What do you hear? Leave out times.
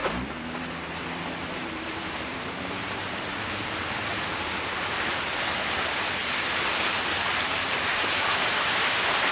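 Steady rushing noise of a Tesla Model Y driving slowly on a muddy dirt road: tyre and wind noise, loud and hissy, with no engine note.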